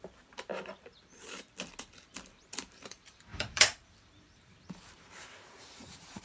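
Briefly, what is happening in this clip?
Hands rubbing and pressing washi tape onto a cardboard box, irregular scuffs with a few sharp taps.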